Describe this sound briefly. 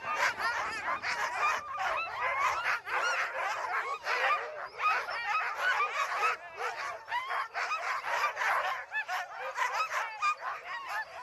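A pack of sled dogs barking, yipping and howling together in a continuous, many-voiced clamour.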